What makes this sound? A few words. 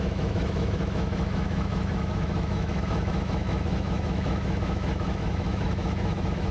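car engine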